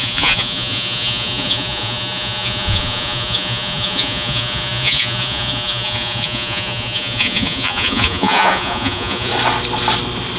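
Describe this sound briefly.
Irregular bursts of rustling, scratching and light tapping as feeder crickets and toads move over the soil of a terrarium, over a steady electrical hum. A faint steady high note runs under the first two-thirds.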